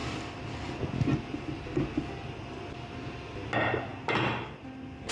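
Glass baking dish and a plastic cutting board being handled on a counter: rustling and scraping with several sharp knocks. The loudest knocks come about three and a half seconds in and near the end.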